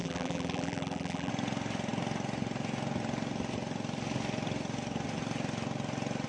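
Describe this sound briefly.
Motorboat engine running steadily at close range.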